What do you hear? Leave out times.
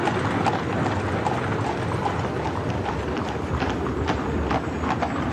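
Horse-drawn carriages passing: the overlapping, irregular clip-clop of several horses' hooves over the steady rumble of carriage wheels.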